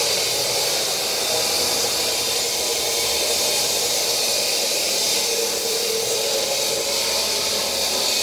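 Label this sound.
machine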